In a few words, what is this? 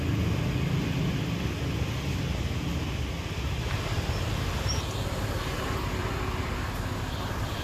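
traffic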